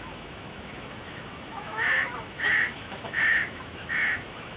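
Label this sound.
chicken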